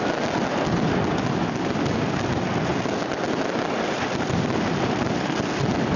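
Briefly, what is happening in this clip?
Mascletà firing: a dense, continuous barrage of firecracker bangs and aerial bursts.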